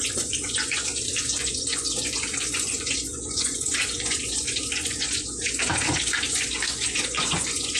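Egg rolls deep-frying in hot oil in a cast-iron skillet: the oil sizzles and crackles steadily. A couple of soft knocks from the utensils against the pan come near the end.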